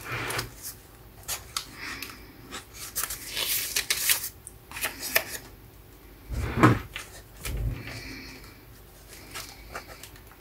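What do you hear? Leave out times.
Pages of a handmade paper junk journal being turned and its paper pockets and inserts handled: faint, scattered rustling and swishing of paper, with a few soft knocks as pages are set down.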